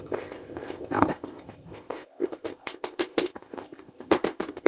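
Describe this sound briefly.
Plastic blender base housing being handled and fitted back together: irregular sharp clicks and knocks of hard plastic parts against each other and the floor.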